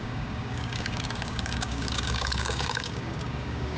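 Thick, chunky blended pepper sauce pouring from a glass blender jug into an aluminium saucepan: a wet, splattering pour that picks up about a second in and eases off after about three seconds.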